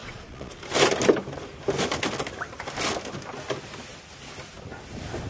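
A sheet of ice being broken and pulled out of a livestock water tub by hand: water sloshing and splashing, with several short knocks and splashes about one, two and three seconds in.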